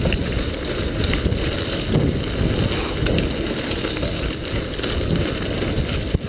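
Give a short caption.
Mountain bike descending a rough forest trail at speed: wind buffeting the camera's microphone and tyres rumbling over the ground, with frequent knocks and rattles as the bike hits bumps.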